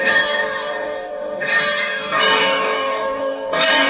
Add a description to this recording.
Ogni giorno, a tutte le ore, come in tutte le Chiese del mondo, suonano le campane.